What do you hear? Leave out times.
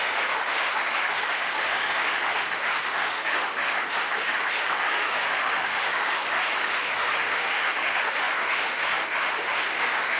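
Theatre audience applauding: dense, steady clapping from many hands that holds at an even level throughout.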